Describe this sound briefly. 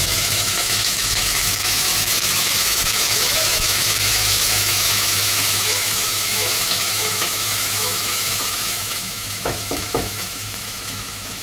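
Chopped onions dropped into hot oil in a metal pot, sizzling loudly at once.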